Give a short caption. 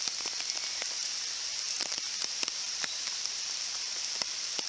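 Steady rain falling on a park's grass, tree leaves and a paved path: an even hiss dotted with the ticks of single drops.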